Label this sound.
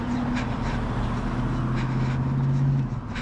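runner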